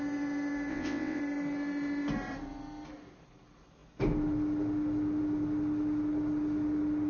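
Electric drive motor of a truck tyre changer turning a clamped steel wheel rim: a steady hum that runs for about two and a half seconds, stops, then starts again about three and a half seconds in and runs for another four seconds.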